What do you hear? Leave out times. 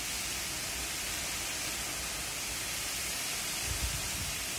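Steady, even hiss of rain and wind outdoors.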